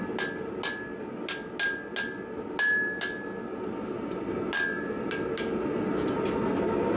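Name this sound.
hammer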